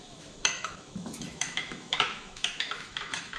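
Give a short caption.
Kitchen utensils and dishes clinking: a run of irregular light clinks and knocks, as of a spoon against cups and bowls.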